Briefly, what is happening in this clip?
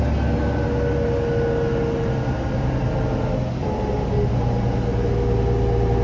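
Interior sound of a 2005 New Flyer D40LF diesel transit bus under way: engine and driveline hum with a pitched whine.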